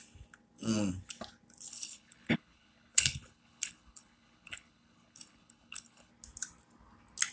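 Close-up chewing of a grilled cheese sandwich with pepperoni: wet mouth clicks and smacks, with a short vocal sound about a second in.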